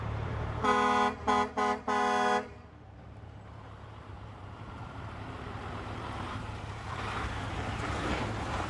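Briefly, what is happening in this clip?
Semi-truck air horns blown in quick toots.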